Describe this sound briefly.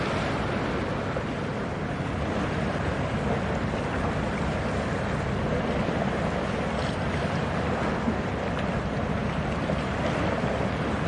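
Steady wash of wind on the microphone and choppy water.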